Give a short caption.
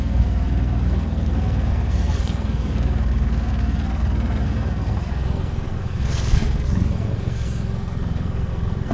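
Small Yamaha outboard motor running steadily at low throttle, pushing a small boat.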